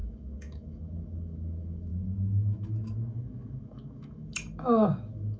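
Mouth sounds of sipping wine: a few small lip clicks and smacks, then a sharp smack and a quick falling 'mmm' of enjoyment about four and a half seconds in, over a low steady rumble.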